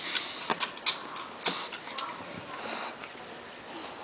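Irregular sharp clicks and taps as an English bulldog and her young puppies move about in a wooden whelping box, the loudest right at the start.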